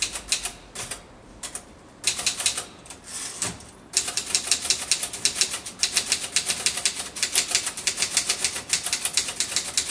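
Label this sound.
typing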